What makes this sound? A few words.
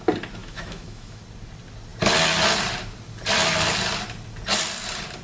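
ratchet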